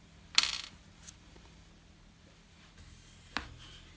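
A small steel hex key clinks once against metal about half a second in, with a short bright ring, then gives a fainter click near the end.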